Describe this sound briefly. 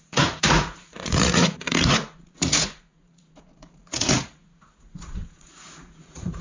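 Knife slicing through packing tape on a cardboard box.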